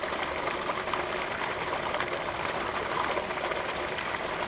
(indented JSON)
{
  "title": "Guanshan Township, Taitung County - Irrigation waterway",
  "date": "2014-09-07 10:22:00",
  "description": "Irrigation waterway, Traffic Sound, The sound of water, Very hot weather\nZoom H2n MS+ XY",
  "latitude": "23.05",
  "longitude": "121.17",
  "altitude": "221",
  "timezone": "Asia/Taipei"
}